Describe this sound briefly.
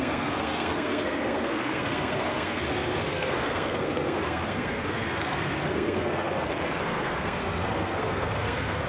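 Lockheed Martin F-35B Lightning II hovering in its short take-off/vertical landing mode. Its F135 turbofan, with the shaft-driven lift fan engaged, makes loud, steady jet noise with a heavy low rumble and no let-up in level.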